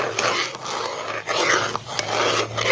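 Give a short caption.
Metal slotted turner scraping and stirring thick tomato paste around the bottom and sides of a metal cooking pot, in repeated rasping strokes.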